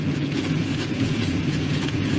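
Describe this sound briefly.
Sheaffer Targa fountain pen's 14k gold nib writing quickly on notebook paper: faint, steady scratching of short repeated strokes over a low background hum.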